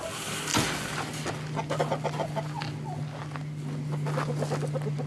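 Chickens clucking in short, repeated calls. A single sharp knock comes under a second in, and a steady low hum runs beneath from about a second in.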